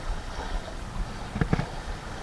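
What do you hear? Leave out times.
Small sea waves lapping and splashing against shoreline rocks, with a steady low wind rumble on the microphone and a few faint knocks.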